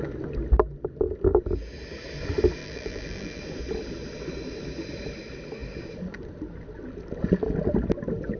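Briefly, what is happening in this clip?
Underwater sound picked up through a diving camera's housing: a constant muffled rumble of water and scuba bubbles.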